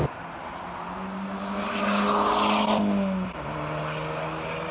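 A car driving past on a street: engine hum and tyre noise swell to a peak a couple of seconds in, then the engine note drops lower as it moves away.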